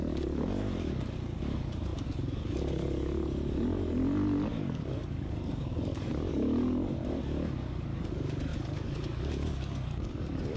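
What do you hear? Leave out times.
A GasGas MC 450F dirt bike's single-cylinder four-stroke engine being ridden hard off-road, its pitch rising and falling again and again as the throttle is opened and closed.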